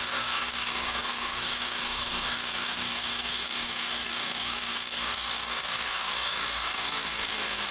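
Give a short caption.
Kobalt 24-volt brushless quarter-inch hex impact driver running in reverse under heavy load, hammering to back a 4.5-inch screw out of a wooden stump.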